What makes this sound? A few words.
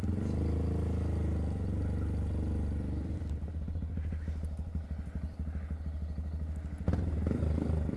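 motorcycle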